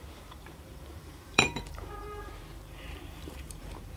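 A single sharp clink of tableware about one and a half seconds in, ringing briefly, over quiet room tone.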